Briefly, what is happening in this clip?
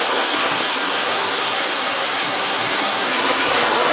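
Pacific Ocean surf washing against the shore. The noise rises and falls in slow swells.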